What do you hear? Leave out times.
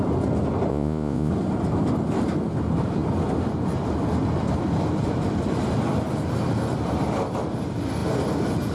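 Train running through the station, a steady low rumble of wheels on the rails with some clatter.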